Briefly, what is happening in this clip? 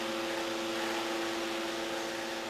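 Antique Martinot 10-inch oscillating electric desk fan running: a steady motor hum over the rush of the spinning blades. Its loudness slowly rises and falls as the head oscillates back and forth.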